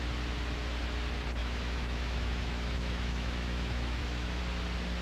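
Steady tape hiss with a low electrical hum and its overtones, the empty soundtrack of an old VHS home recording, with a couple of faint ticks about one to one and a half seconds in.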